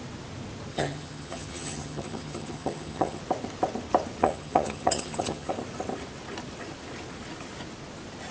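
Wire balloon whisk stirring coconut milk into tapioca and rice flour in a ceramic bowl, its wires clicking against the bowl about three times a second. There is a single knock about a second in.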